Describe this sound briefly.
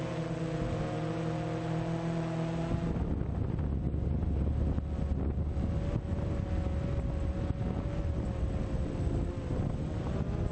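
DJI Phantom FC40 quadcopter's motors and propellers whining in flight, heard close on board, with several steady tones drifting in pitch as the speed changes. For long stretches a low rumble of wind on the microphone covers the motor tones.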